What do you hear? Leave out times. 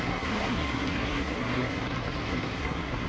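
A motor vehicle driving, with a steady rush of engine and road noise. The engine's pitch rises and falls over the course of the drive.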